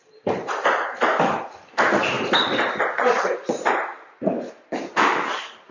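Table tennis rally: the ball clicking off the bats and bouncing on the table in quick succession for about five seconds, then stopping as the point ends.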